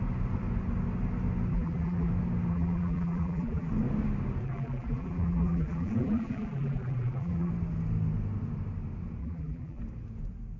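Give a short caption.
2014 Subaru BRZ's 2.0-litre flat-four engine, with a Corsa cat-back exhaust and Corsa closed-box intake, heard from inside the cabin while driving.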